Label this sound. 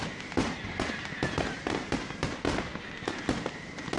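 fireworks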